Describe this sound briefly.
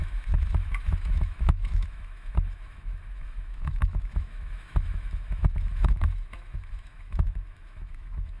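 Downhill mountain bike descending a dry dirt and leaf-litter trail at speed: tyre noise and frequent sharp knocks and rattles from the bike over rocks and roots, with wind buffeting a helmet-mounted microphone as a constant low rumble.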